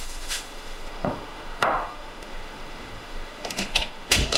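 Two knocks on a hotel room door, then a quick run of latch clicks and a heavy thud near the end as the door is unlatched and opened.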